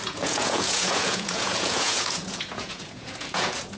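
Clear plastic packaging crinkling and rustling as it is handled, in short uneven bursts, with one sharper crackle about three and a half seconds in before it goes quieter.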